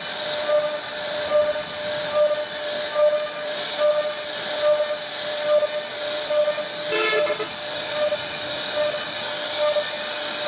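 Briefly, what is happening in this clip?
CNC router spindle running at high speed as the bit carves wood, a steady high whine and hiss with a tone that pulses at an even rhythm as the cutter works along the pattern.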